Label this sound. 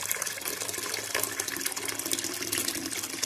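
water tap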